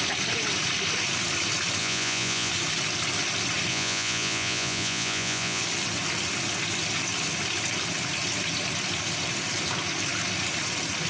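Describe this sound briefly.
Whole tilapia deep-frying in hot oil in a wok: a steady sizzle with fine crackling, as the thick fish cooks until its skin turns golden.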